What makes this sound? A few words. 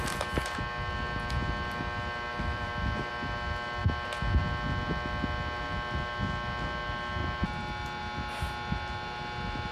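motor hum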